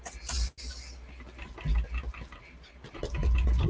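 Brush dabbing acrylic paint onto a canvas in small scratchy taps, with a brief hiss about half a second in and a low rumbling bump near the end.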